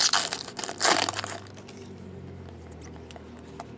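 Foil trading-card pack wrapper crinkling as it is torn open by hand: two loud crackling bursts in the first second and a half, then quieter handling.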